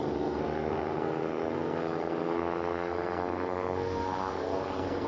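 Engines of a formation of propeller-driven aerobatic airplanes droning steadily as they fly a smoke-trailing manoeuvre, their several engine tones drifting slowly in pitch.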